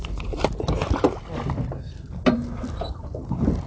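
A few short light splashes and knocks as a small gurnard is let go over the side of the boat and drops back into the sea, with water lapping at the hull.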